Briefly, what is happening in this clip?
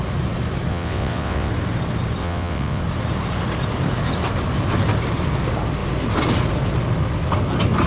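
Steady low diesel drone of a truck driving slowly up the ramp onto a roll-on/roll-off ferry's car deck, with distant voices calling now and then and a few sharp knocks.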